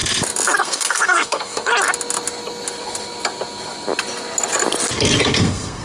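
Metal clicks and scrapes from a C-clamp ball joint press being turned by hand with a 7/8 socket, pressing a new ball joint into a UTV's suspension control arm. The clicks come thickest in the first two seconds, then sparser.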